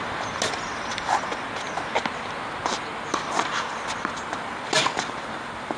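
Tennis rally on a hard court: sharp pops of a tennis ball struck by rackets and bouncing, the two loudest hits about half a second in and about five seconds in, with fainter hits, bounces and footsteps between.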